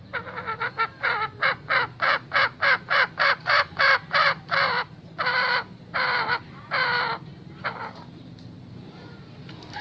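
Male junglefowl giving a long run of loud, harsh cackling calls, about twenty in all: short and quick at first, about three or four a second, then three longer, spaced calls and a last short one. It is the agitated call of a restless male junglefowl.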